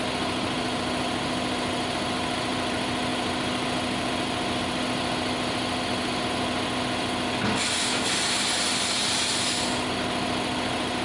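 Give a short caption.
A steady motor drone runs under everything.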